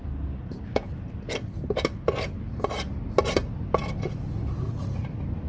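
Metal spoon clinking and scraping against a dish of food, a quick series of sharp clinks from about a second in to about four seconds in.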